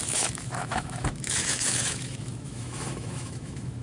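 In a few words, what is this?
plastic wrap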